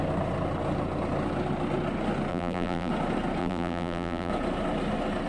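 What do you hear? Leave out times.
Diesel engine of a three-wheel static road roller running steadily as the machine rolls and compacts a bare earth road bed.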